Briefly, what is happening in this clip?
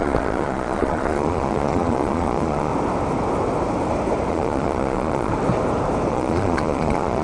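Steady rush of a shallow, stony mountain river flowing over rocks.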